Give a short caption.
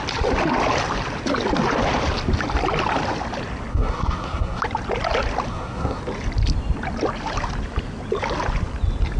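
Kayak paddle strokes.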